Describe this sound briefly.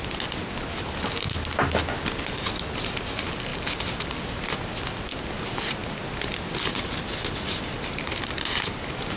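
Folded paper rustling and crinkling in the hands, with scattered faint ticks and brushes as origami star units are tucked together and pressed flat.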